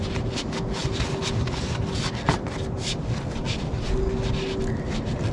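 A cloth rag rubbing and wiping grease and grime off the underside of a motorcycle swingarm, in a run of short, quiet scrubbing strokes, with one sharp click a little under two and a half seconds in.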